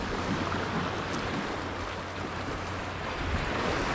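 Sea water washing and sloshing against jetty rocks in a steady rush, with wind rumbling on the microphone.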